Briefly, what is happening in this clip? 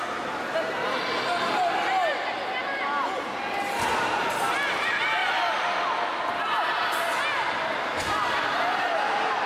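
Many voices shouting and calling out in a large hall, with a few sharp thuds as pencak silat fighters strike and throw each other onto the mat.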